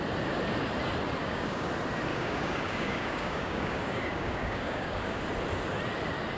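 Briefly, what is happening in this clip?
Ocean surf breaking and washing over rocks close by: a steady, continuous rushing of waves.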